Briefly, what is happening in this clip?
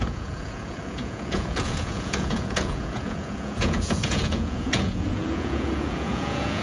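Mack LR refuse truck's engine running as it pulls up to a curbside cart.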